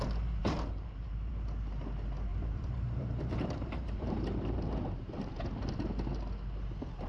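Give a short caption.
A 2003 Ford F-250's 6.0-litre V8 diesel engine running steadily under load while the truck plows snow.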